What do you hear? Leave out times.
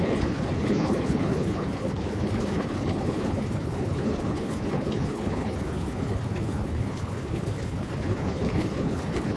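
Steady heavy rain falling, a dense even patter that swells a little louder a few times.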